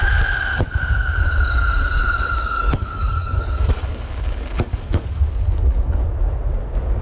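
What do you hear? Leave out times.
Fireworks display: aerial shells bursting with sharp bangs at irregular intervals, about six in all.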